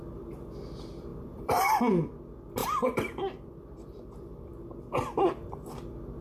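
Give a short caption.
A man coughing and clearing his throat in several short fits while eating raw broccoli.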